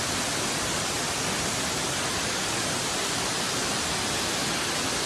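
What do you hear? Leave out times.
Large waterfall: a steady rush of falling water, an even hiss that holds the same level throughout.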